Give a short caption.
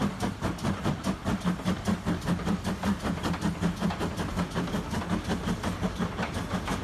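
GWR 5600 class 0-6-2 tank engine No. 5619 working a goods train.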